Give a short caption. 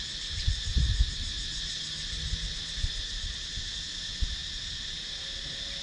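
Steady, high-pitched chorus of cicadas droning without a break.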